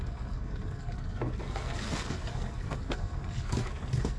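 A hooked California halibut thrashing and splashing at the water's surface beside the boat as it is gaffed. The sharp splashes come thick and fast near the end, over a steady low rumble.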